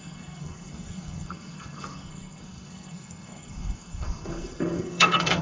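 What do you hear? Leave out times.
Crickets chirring steadily, a continuous high-pitched trill.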